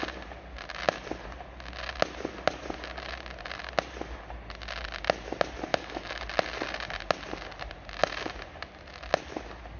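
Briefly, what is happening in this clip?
Fireworks display.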